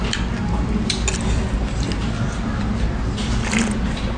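Eating sounds: wet chewing of food with a few scattered sharp clicks, over a steady low hum.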